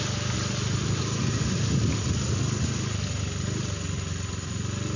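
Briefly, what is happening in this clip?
Motorcycle engine running while riding, in three cut-together stretches.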